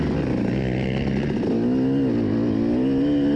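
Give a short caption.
Enduro dirt bike engine running close up under the rider, its revs rising and falling over and over as the throttle is worked along a rough trail.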